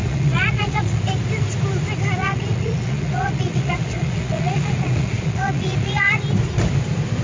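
Car cabin noise on a rain-soaked road: a steady low rumble of tyres and engine, with faint voices talking underneath. A single sharp knock sounds about six and a half seconds in.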